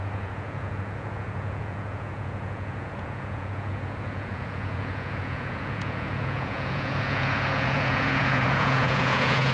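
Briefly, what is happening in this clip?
Burlington Northern diesel freight locomotive approaching, its low engine drone growing louder as it nears.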